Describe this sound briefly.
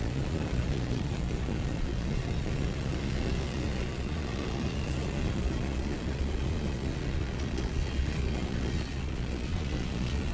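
Norfolk Southern train rolling past, a steady loud rumble with the clatter of wheels on rail.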